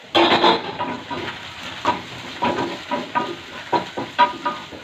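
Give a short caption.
Carrots and beans frying in a pan, stirred with a spoon that scrapes and knocks against the pan.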